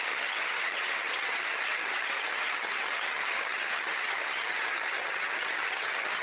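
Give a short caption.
Audience applauding, an even, unbroken clapping.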